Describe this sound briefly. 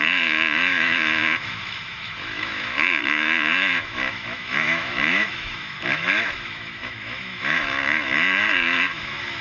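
Motocross dirt bike engine, heard from the rider's helmet camera, revving up and falling back again and again as the rider accelerates, shifts and rolls off through corners and over jumps.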